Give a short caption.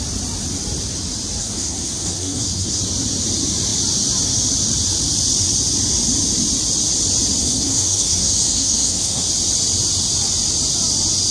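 Outdoor ambience.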